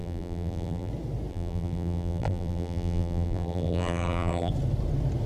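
Steady low rumble of a car driving, heard from inside the cabin, with a single sharp click about two seconds in and a short hissing rustle near the end.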